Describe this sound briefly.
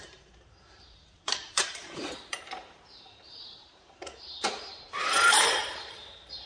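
Hand tools knocking and clinking against metal parts while the clutch of a 1980 Harley-Davidson Shovelhead is stripped out: scattered taps and clanks.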